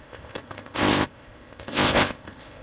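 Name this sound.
tent fabric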